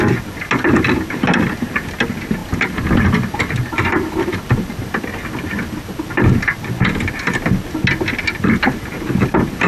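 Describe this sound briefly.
Underwater sound of a crab trap picked up through a GoPro's waterproof housing: irregular clicks, taps and scrapes of crabs crawling over the wire mesh and bait cage.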